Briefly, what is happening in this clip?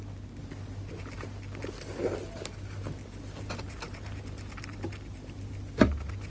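Roborovski dwarf hamster nibbling a piece of broccoli: faint, irregular little crunching clicks.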